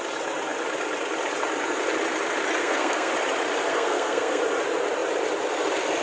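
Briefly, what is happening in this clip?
Street traffic: a car driving past.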